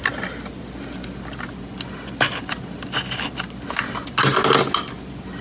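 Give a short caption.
Small clicks and taps of stationery being handled on a spiral planner: a pen put down and a correction-tape dispenser pressed to the page.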